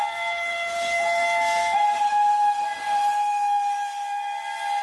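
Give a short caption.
Several narrow-gauge steam locomotive whistles blowing together at different pitches, long overlapping blasts that start and stop against each other over a steady steam hiss.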